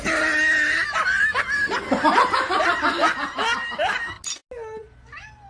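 Several people laughing together, breaking off suddenly after about four and a half seconds.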